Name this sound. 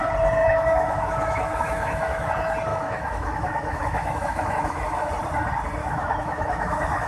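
freight train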